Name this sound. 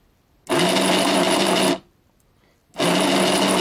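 toy blaster motor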